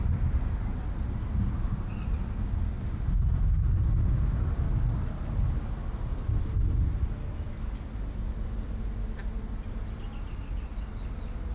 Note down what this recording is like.
in the Park, Thunder, Traffic sound, ducks